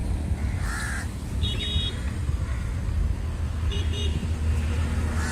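Crows cawing twice, a few seconds apart, with two short high-pitched beeps between the caws, over a steady low rumble.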